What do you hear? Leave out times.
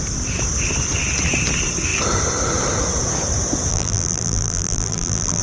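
Steady high-pitched chorus of insects singing, with a faint low rumble underneath.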